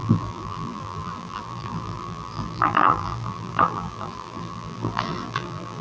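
A new crankshaft timing-belt gear being worked onto the crankshaft nose by hand, with scattered light metal-on-metal clinks and knocks; the loudest come in a quick cluster a little over two seconds in.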